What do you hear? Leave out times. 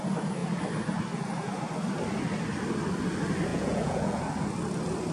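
Steady vehicle-like rumble with a low hum running underneath.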